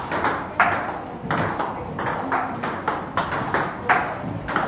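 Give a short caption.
Table tennis rally: a continuous run of sharp clicks as the celluloid-type ball strikes the rubber bats and bounces on the table, one side returning with Butterfly Ilius S long-pimpled rubber.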